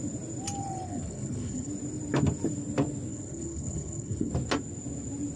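A few sharp knocks and clatters of gear being handled in a small metal boat, the loudest about two and a half and four and a half seconds in, over a steady high-pitched drone of night insects.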